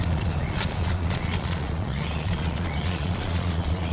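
A clear plastic bag handled with a few sharp crinkles, over a steady low rumble. Short chirping calls repeat every second or so in the background.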